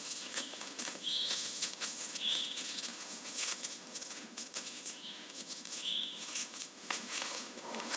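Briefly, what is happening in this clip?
A sheet of squared exercise paper being folded and creased by hand: intermittent rustling and crinkling with many short, crisp clicks as folds are pressed down.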